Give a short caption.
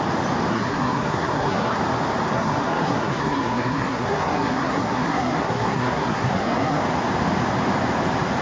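Steady distant road traffic.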